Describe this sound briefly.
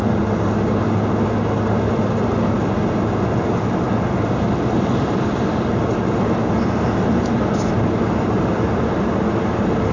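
A car being driven along a highway, heard from inside the cabin: a steady hum of engine and road noise.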